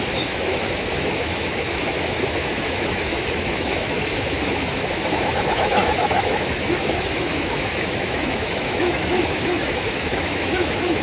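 Steady rush of a shallow stream, with a few soft, low calls from domestic geese about halfway through and again a little later.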